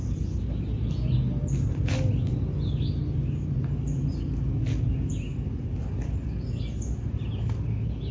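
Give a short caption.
Outdoor ambience: scattered short bird chirps over a steady low rumble.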